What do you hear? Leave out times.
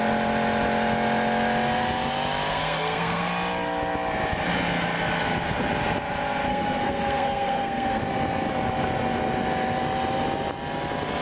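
Yamaha R1 (2015) crossplane inline-four engine running under way, with wind rush.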